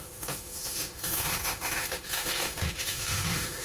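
Masking tape and masking paper being peeled off a painted board: faint crinkling and tearing with scattered small crackles, and one sharper click about three seconds in.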